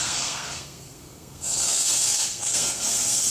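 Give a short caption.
Aerosol can of expanding spray foam hissing in about five short bursts as foam is squirted out onto a pot.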